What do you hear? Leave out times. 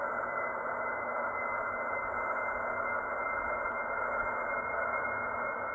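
Boeing 747 freighter's four jet engines at takeoff thrust: a steady roar with a high whine that climbs slowly in pitch.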